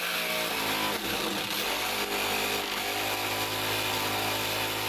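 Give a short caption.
Corded jigsaw cutting through a wooden board.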